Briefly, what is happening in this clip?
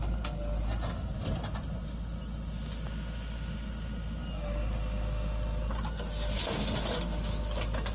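Diesel engine of a JCB 3DX backhoe loader running under load as it digs soil, with clanks from the arm and bucket.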